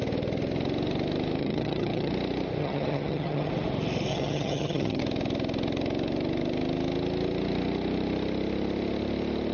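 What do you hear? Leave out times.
Rental go-kart engine heard from on board, running under throttle.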